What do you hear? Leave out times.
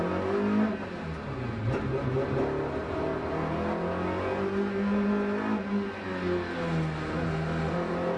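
BMW M3 2.5 Group A race car's four-cylinder engine at full race revs, heard from inside the cockpit. The pitch climbs and drops again several times as it pulls through the gears and slows for bends.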